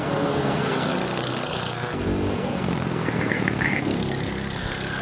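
Several racing go-kart engines running at high revs as the karts take a corner in turn, their pitch rising and falling, with an abrupt change in the sound about two seconds in.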